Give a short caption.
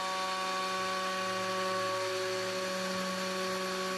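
CNC router spindle driving its bit through 1/4-inch 5052 aluminium sheet on the last pass around the final part. A steady machine whine of several held tones over a hiss, the tones shifting slightly in pitch a few times.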